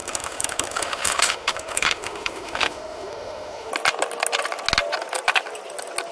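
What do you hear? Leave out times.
Scattered metal clicks and clinks as hand tools and the metal parts of a vacuum cleaner motor are handled while the motor is broken down for scrap.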